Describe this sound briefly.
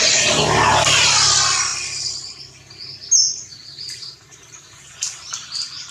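Outdoor wildlife ambience: a steady high insect drone.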